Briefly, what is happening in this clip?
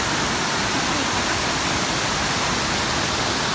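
Steady rush of river water pouring over cascades and small waterfalls.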